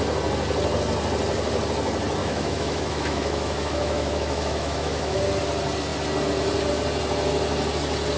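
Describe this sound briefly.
A ship's engine idling, a steady low drone that holds even throughout.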